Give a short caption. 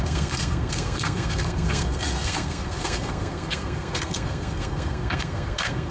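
Rustling and light clicking of packaging and parts being handled as a flat-pack shoe rack kit is unpacked.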